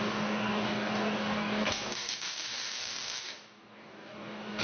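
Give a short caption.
Wire-feed (MIG) welder tack-welding a thin sheet-steel patch panel.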